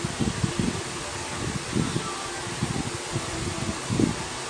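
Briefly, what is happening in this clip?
Yarn strands and hands rustling as the strands are braided, with irregular soft dull bumps over a steady faint hiss.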